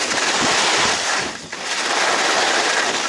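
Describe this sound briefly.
Skis scraping and hissing over packed piste snow at speed, mixed with wind rushing over the microphone.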